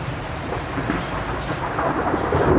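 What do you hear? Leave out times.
Steady rain with thunder.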